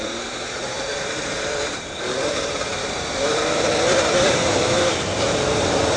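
Triumph Tiger 800 XCx's three-cylinder engine accelerating hard on a gravel road, with a brief dip about two seconds in at a gear change. The engine and the rush of wind and tyres grow louder as speed climbs.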